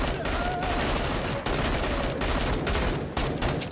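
Sustained automatic fire from an AK-pattern assault rifle: a dense, unbroken stream of shots with no pauses.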